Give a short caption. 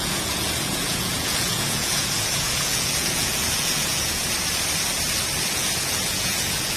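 Fountain water jets splashing into the basin, a steady, even rush of falling water.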